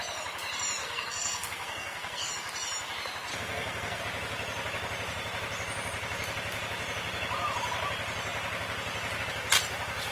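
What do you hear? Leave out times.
Outdoor rural ambience.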